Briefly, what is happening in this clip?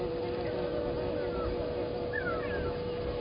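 Insects buzzing steadily.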